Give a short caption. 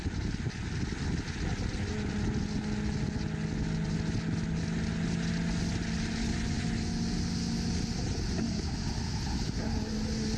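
Cars at highway speed.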